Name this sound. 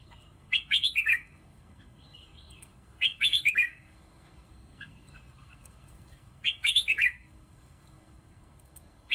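bulbul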